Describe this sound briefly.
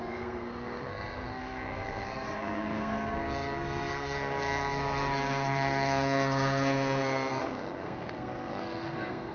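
Propeller-driven radio-control model aircraft engine running in flight, its pitch bending as the model makes a pass.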